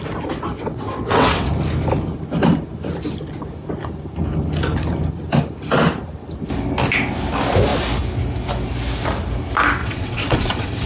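Eating sounds: scattered sharp clicks of wooden chopsticks and a wooden spoon against a ceramic noodle bowl, with chewing between them.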